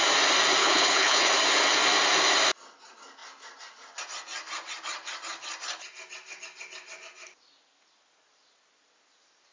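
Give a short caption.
Gas torch flame hissing steadily while heating a brass fitting on a sabre blade for soldering, in several stretches that change level abruptly.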